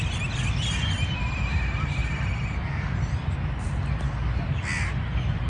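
Birds calling from their perches in the treetops: a drawn-out trilled call a little over half a second in and a short harsh caw near the end, over a steady low rumble.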